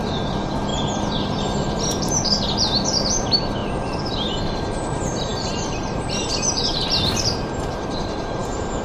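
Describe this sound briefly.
Small songbirds singing.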